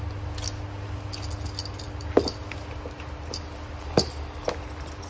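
High-heeled shoes knocking on a wooden floor: a few separate sharp clacks, the two loudest about two and four seconds in, over a steady low hum.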